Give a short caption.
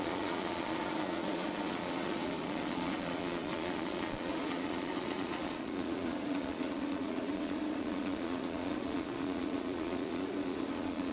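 Ford Cosworth DFV 3.0-litre V8 of a 1970 Tyrrell 001 Formula 1 car warming up, idling steadily through open exhaust pipes.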